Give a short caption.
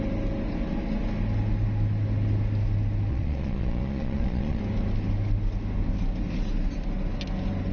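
Car engine and road noise heard from inside the cabin as the car pulls away and accelerates.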